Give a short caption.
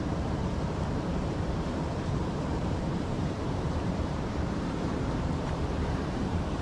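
Steady rush of a river flowing fast over rocks, an even, continuous noise of moving water.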